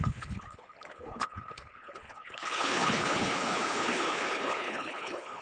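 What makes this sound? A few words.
seawater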